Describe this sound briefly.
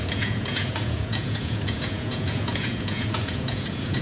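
Sliced garlic deep-frying in oil on a teppanyaki steel griddle, sizzling and crackling steadily, with light clicks and scrapes of the chef's metal spatulas.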